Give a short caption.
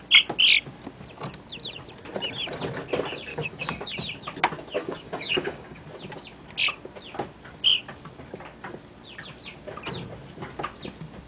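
A brood of month-old chicks peeping and chirping in a brooder.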